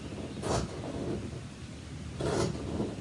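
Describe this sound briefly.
Scissors cutting through shirt fabric.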